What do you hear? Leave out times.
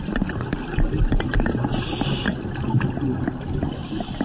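Scuba regulator breathing underwater.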